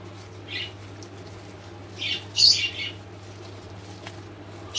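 A bird chirping: a handful of short, high calls, the loudest about halfway through, over a faint steady hum.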